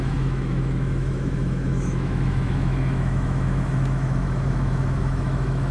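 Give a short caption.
Car engine idling with a steady low hum, heard from inside the car's cabin.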